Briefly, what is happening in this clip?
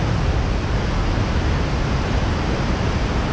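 Iguaçu Falls: a steady, loud rush of falling water, a deep even noise with no breaks.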